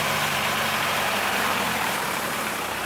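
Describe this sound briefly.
Off-road 4x4 engine running under load, its pitch rising and falling with the throttle, under a loud steady rushing noise.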